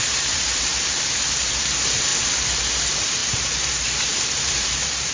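Salmon fillets sizzling in a dry non-stick fry pan with no oil or butter: a steady frying hiss that begins to fade near the end.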